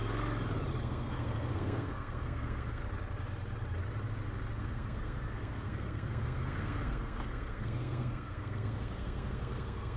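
Motorcycle riding along at a steady pace: engine running with loud, even road and wind rush, deepest at the low end.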